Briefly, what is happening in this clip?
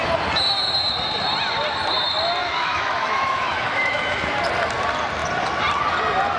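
Gym noise during a youth basketball game: a steady chatter of voices, a basketball bouncing on the hardwood floor, and about six short high-pitched squeals spread through it.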